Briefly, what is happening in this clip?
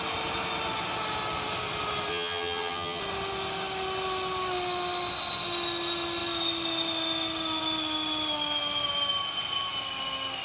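Dynamax 127 mm electric ducted fan, driven by a TP-5850 700 kV brushless motor, running at high power at about 27,000 rpm with a loud, steady whine.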